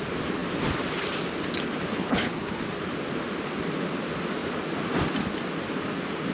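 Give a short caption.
Steady rushing of a stream running over rocks, with scattered sharp clicks and knocks of stones shifting underfoot and gear being handled.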